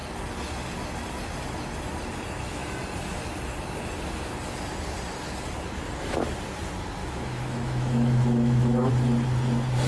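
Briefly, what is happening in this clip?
Vibrator motor buzzing at a low setting.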